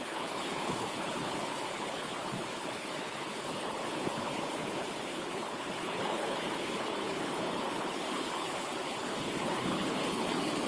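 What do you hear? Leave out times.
Storm-driven surf breaking and washing against the foot of rocky sea cliffs.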